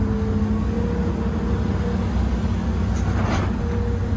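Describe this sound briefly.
Old Hitachi excavator's diesel engine and hydraulics running under working load, heard from inside the cab: a steady low rumble with a constant whine on top.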